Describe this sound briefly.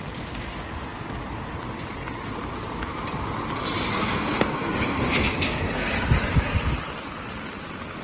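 Steady rain on a wet street, with scattered sharp ticks of drops.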